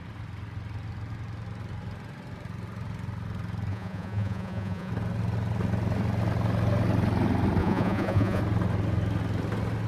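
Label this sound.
lawn mower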